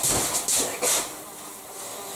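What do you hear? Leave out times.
A fly buzzing on and off in a quiet room, mixed with soft knocks and scrapes from hands working dough in an enamel basin.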